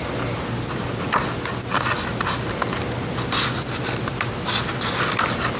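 A few faint, scattered clicks and short rustles of paper as a picture book's pages are handled and turned, over quiet room tone.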